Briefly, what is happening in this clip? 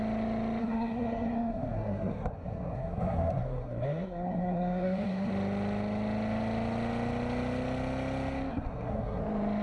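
2014 Corvette Stingray's 6.2-litre LT1 V8 with its exhaust valves open, heard from the open-roof cabin while driving through the gears of its seven-speed manual. The engine note climbs slowly in each gear and changes at about six shifts; several of them show a quick dip and a sharp rise in revs, the automatic rev matching blipping the throttle. Wind and road noise run underneath.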